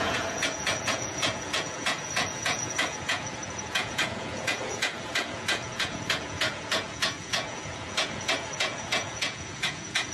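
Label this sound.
hammer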